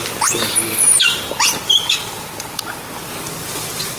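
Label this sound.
monkey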